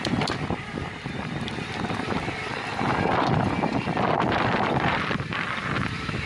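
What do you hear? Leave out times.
Wind buffeting the microphone over the rolling noise of a knobby-tyred bicycle on a paved street.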